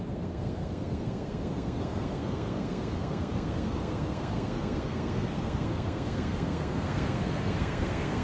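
Ocean surf washing up a sandy beach, a steady rush of breaking waves, with wind on the microphone. It grows a little louder toward the end.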